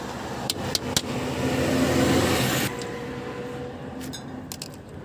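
A motor vehicle engine running close by, building up over the first three seconds and then dropping away abruptly, with a few sharp metallic clicks. Later come quieter clicks of pliers on the drum brake shoes and springs.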